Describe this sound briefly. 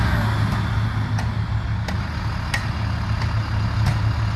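Diesel engine of a municipal leaf-vacuum truck running steadily while its leaf vacuuming is paused.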